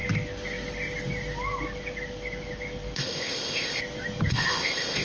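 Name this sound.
wire cutters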